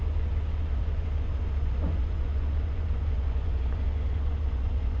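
Peterbilt semi truck's diesel engine idling with a steady, even low rumble.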